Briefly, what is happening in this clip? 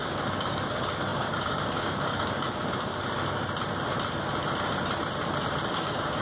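Neoplan AN460A articulated bus's diesel engine running steadily, heard from inside the passenger cabin.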